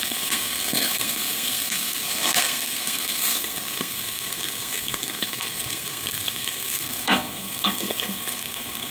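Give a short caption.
Chicken thighs sizzling on the grate of a charcoal grill.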